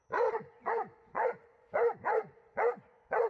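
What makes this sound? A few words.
dog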